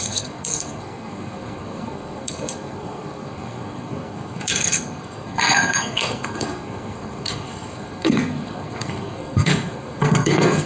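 Kitchen handling sounds: metal spoons clinking against a glass bowl and a plastic blender jug, with a few scattered clicks at first and louder knocks in the second half as the blender jug and its base are handled on the table.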